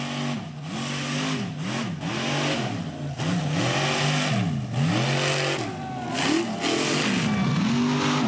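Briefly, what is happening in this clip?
A mega mud truck's engine revving hard again and again, its pitch rising and falling in quick sweeps.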